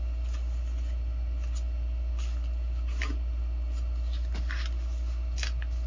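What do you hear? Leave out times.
A sheet of paper rustling and scraping in short scratchy brushes as it is handled and creased flat by hand.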